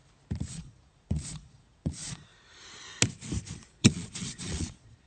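Hands handling cardboard trading-card blaster boxes on a cloth-covered table: a run of short rustles and knocks, with two sharper knocks a little past three and four seconds in.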